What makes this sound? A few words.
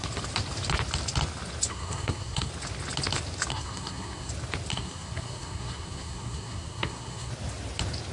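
camp stove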